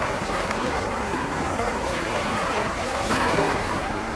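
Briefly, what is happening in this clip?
Ocean waves washing onto a shore.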